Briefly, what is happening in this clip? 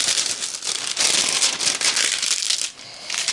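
Clear plastic cover film on a diamond painting canvas crinkling as it is peeled back from the glued surface and smoothed flat by hand.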